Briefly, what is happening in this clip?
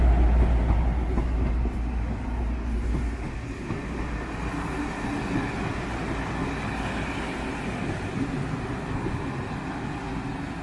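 Class 57 diesel locomotive approaching and passing close by.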